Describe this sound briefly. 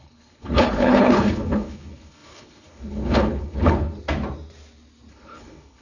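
Kitchen chair being pushed and dragged across the floor.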